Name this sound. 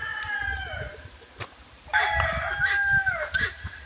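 rooster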